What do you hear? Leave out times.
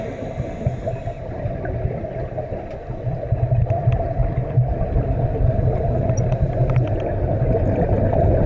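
Underwater sound in a diving pool: scuba divers' regulators releasing exhaled bubbles, a gurgling rumble that swells in loud surges a few times, over a steady hum.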